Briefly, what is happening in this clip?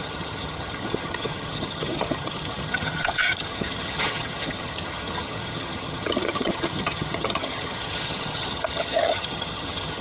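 Scattered light clicks and taps of cooking utensils on a camp-stove frying pan.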